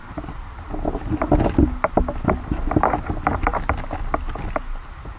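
Underwater sound through an action camera's waterproof housing: a low rumble with a run of irregular clicks and knocks, thickest and loudest from about a second in and thinning out near the end.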